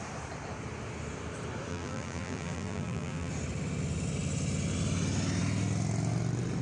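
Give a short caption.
Motorcycle engines getting steadily louder as a line of motorcycles rides up and past, over the noise of passing traffic on the road.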